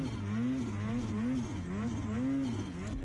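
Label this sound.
snowmobile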